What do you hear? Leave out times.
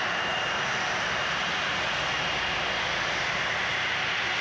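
Airbus A330 twin jet engines running close by.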